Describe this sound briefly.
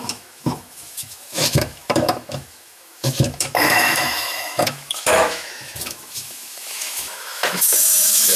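Scattered knocks, clicks and short splashes from work on a bathroom sink's supply shutoff valve.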